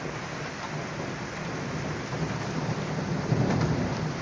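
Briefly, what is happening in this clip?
Steady rain falling.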